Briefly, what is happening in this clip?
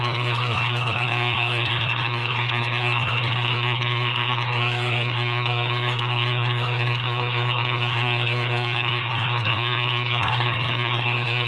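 Model airboat's 3900 kV brushless inrunner motor, geared 3.6:1 to a 9x9 propeller, running at a steady high speed with a loud, even hum.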